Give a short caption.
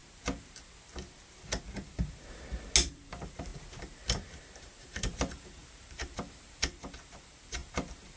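Irregular light metallic clicks and scrapes of a steel dental pick working inside a Remington Model 58 shotgun's bolt, pulling back the spring-loaded extractor plunger.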